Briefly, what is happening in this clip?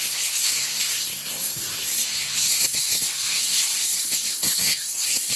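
Bench grinder's abrasive wheel grinding a rusty steel blade: a loud, continuous rasping hiss of steel on the wheel, broken several times by sudden short gaps.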